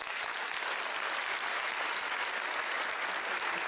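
Audience applauding, many hands clapping at once; it swells in about half a second and then holds steady.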